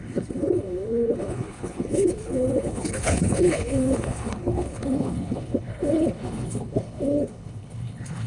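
American fantail pigeons cooing: a long run of wavering, rolling coos that stops about three-quarters of the way through, with a single sharp knock about three seconds in.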